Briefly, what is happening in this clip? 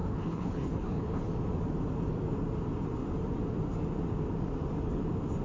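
Steady in-flight cabin noise of an Airbus A319 heard at a window seat over the wing: a low, even rush of airflow and engine noise with a faint steady hum.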